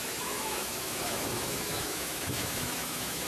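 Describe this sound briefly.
Steady hiss of running or spraying water.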